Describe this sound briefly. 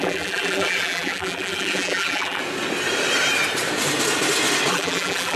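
Freight cars of a long mixed freight train rolling past, steel wheels clicking steadily over the rail joints.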